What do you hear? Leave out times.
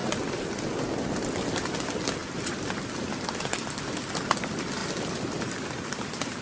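Steady rain, with many separate drops ticking, over a low rush of wind that swells and eases.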